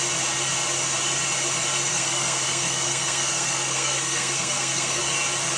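Electric stand mixer running steadily at speed, whisking egg whites into meringue: an even motor hum and whir.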